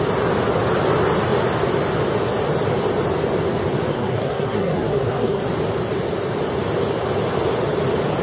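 Sea surf as a steady, even rushing noise, with no separate wave breaks standing out.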